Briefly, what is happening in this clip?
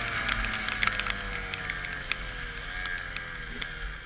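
KTM 125 SX two-stroke dirt bike engine heard from the rider's helmet, revving up and dropping back again and again.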